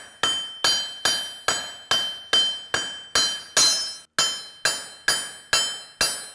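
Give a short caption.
Hand hammer striking hot steel on an anvil while forging a hook.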